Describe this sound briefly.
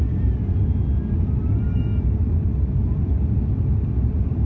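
Steady low roar of an airliner cabin in flight, engine and airflow noise heard from a window seat over the wing.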